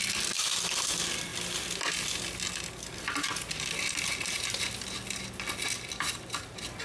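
Rolled oats and dust being shaken and tipped out of the ILIFE V7S robot vacuum's plastic dust bin into a metal bowl: a dry rustling pour, with several sharp taps and clicks of the bin against the bowl.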